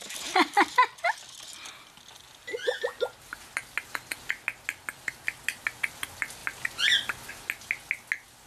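A baby's short coos and squeals, then a quick run of short, high, squeaky chirps, about five a second, which stops about a second before the end.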